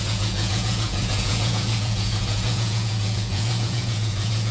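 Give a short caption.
C3 Corvette's V8 engine idling steadily shortly after a cold start.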